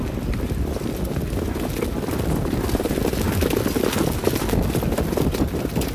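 Hoofbeats of a field of Standardbred trotters pulling sulkies behind the mobile starting gate: a dense run of hooves on the dirt track, a little louder in the middle.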